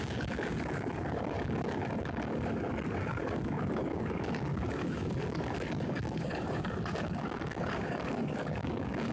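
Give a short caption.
Wooden roller coaster train running fast along its wooden track: a loud, steady rumble and clatter, with wind rushing past the microphone.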